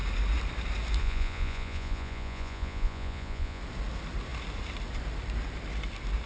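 Wind on the microphone: a low, gusting rumble over a faint hiss, with one small click near the end.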